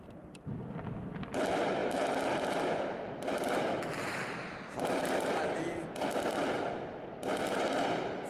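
Heavy automatic gunfire in long, dense bursts. After a few scattered cracks, the first burst cuts in about one and a half seconds in, and four more follow at intervals of one to two seconds.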